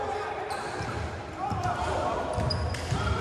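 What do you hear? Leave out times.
Indoor basketball game echoing in a large gym: a ball bouncing on the hardwood, players' feet on the court, and indistinct voices calling out.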